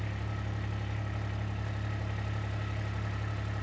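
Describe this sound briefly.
Kubota RTV utility vehicle's engine idling steadily.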